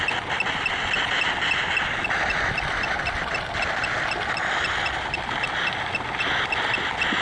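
Night insects, likely crickets, chirping: short high chirps repeat about twice a second in a steady rhythm over a constant hiss of insect chorus.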